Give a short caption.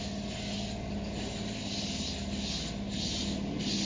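Keihan 2200 series electric train standing at the platform with a steady electric hum.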